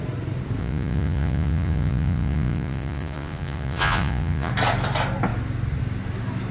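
An electric motor humming steadily, with a few short scraping clicks about halfway through.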